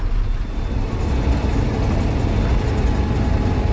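Bus engine and road noise heard from inside the driver's cabin of a moving bus: a steady low rumble with a hiss of tyres and wind.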